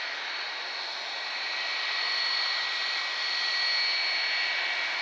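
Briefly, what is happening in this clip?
Boeing 757's twin Rolls-Royce RB211 jet engines running as the airliner rolls along the runway after landing.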